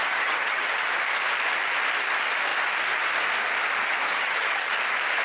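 A large audience in a packed hall applauding, steady sustained clapping from many hands.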